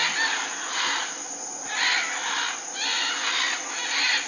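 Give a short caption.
A flock of macaws squawking.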